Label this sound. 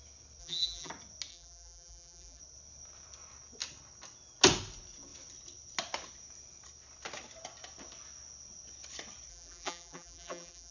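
kindling splitting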